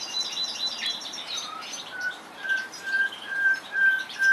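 Common nightingale singing: a fast rattling trill of high notes, then from about a second and a half in a run of about seven pure whistled notes on one pitch, growing louder toward the end.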